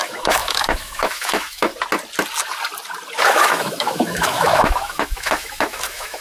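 Irregular sharp knocks and clacks of cooking utensils and ingredients being handled, about two a second, with a stretch of rougher scraping and sloshing noise in the middle.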